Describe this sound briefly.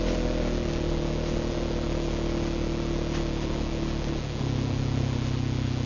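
2021 Polaris 570's single-cylinder engine running steadily under way, its note shifting slightly with the throttle.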